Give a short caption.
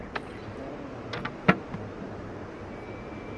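Outdoor lakeside ambience.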